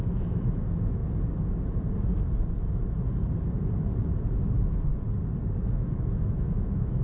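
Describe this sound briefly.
Steady low rumble of a moving vehicle, even in level with no breaks.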